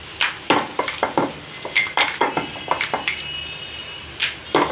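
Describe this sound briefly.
Wooden rolling pin rolling out thepla dough on a black rolling board.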